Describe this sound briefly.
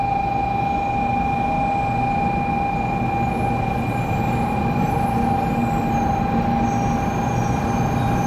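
An N700 series Shinkansen pulling slowly into the platform.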